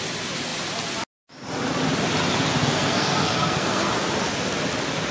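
Steady outdoor background noise, a low rumble with hiss, broken by a short gap of total silence about a second in, after which the noise returns a little louder.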